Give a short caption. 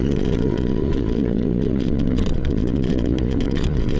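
Steady rumble of wind on the microphone and road vibration from a moving bicycle, with scattered small rattles and knocks as the bike rolls over the pavement.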